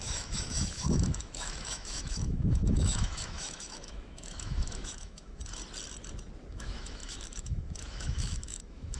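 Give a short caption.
Spinning reel being wound steadily, its gears whirring and ticking rapidly as line is retrieved, with a few low rumbles at times.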